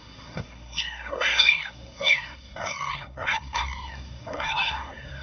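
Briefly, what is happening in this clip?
Very young kittens mewing.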